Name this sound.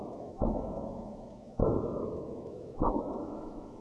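thuds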